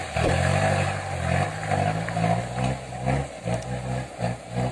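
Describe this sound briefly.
Dump truck's engine working hard as the truck pulls past and climbs a muddy slope, its low, pulsing note fading steadily as it moves away.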